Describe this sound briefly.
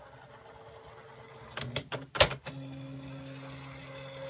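Panasonic KX-W50TH thermal typewriter printing from a computer.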